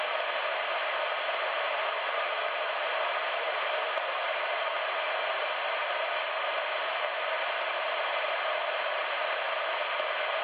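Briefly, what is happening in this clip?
Steady hiss of band noise from a CRT SS 9900 CB radio's speaker, receiving in upper sideband between transmissions, with no station readable.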